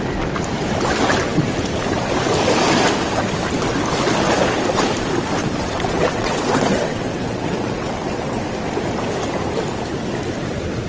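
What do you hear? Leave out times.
Shallow river water rushing and splashing over rocks, swelling louder for moments a few times.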